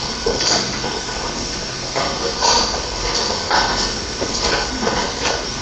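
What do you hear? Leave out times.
Iron plates on a pair of plate-loaded 90 lb dumbbells clanking against the handles and collars with each rep of supinating cheat curls.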